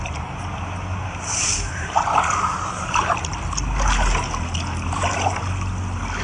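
Shallow seawater lapping and sloshing softly over a steady low rumble.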